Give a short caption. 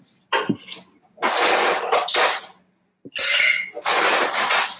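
Ice cubes clattering into a metal cocktail shaker tin in about five bursts, as the shaker is filled about half full of ice.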